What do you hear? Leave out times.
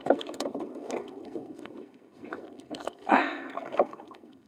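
Water lapping and sloshing against the hull of a small outrigger boat in irregular surges, with scattered clicks and rustles from hands handling a fish and a net bag.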